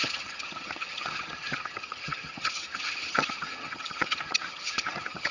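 Mountain bike ridden slowly along a dirt forest singletrack: tyre noise on the ground with frequent sharp clicks and rattles from the bike and the trail.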